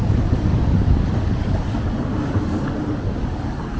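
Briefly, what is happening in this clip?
Busy street on a wet day: traffic passing on rain-soaked pavement with steady tyre hiss, under a low wind rumble on the microphone. The noise slowly gets quieter over the stretch.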